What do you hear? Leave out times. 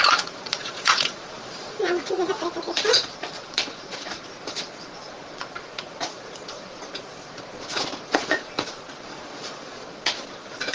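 Electric mini food chopper pulsed in short bursts on the chop setting, mincing raw tuna.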